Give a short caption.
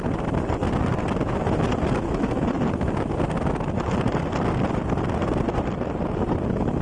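Wind buffeting the microphone of a motorcycle in motion, with the motorcycle's engine running underneath as a steady rumble.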